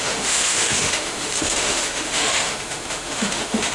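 A clear plastic bag crinkling and rustling as it is carried and handled, in a run of irregular crackles, loudest about a second in.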